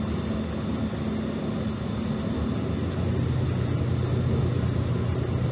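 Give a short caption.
Cabin sound of a New Flyer DE60LFR diesel-electric hybrid articulated bus under way: a steady low drone of drivetrain and road noise, with the engine note swelling and easing several times as the bus moves.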